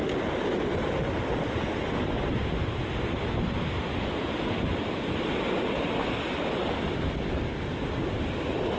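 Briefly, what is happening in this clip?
Surf breaking and foamy wash rushing around the feet in shallow water, a steady dense rush of sea water, with wind buffeting the microphone.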